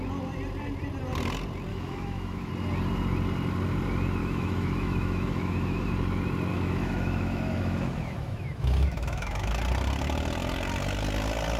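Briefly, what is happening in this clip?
Tractor diesel engines in a tug-of-war pull.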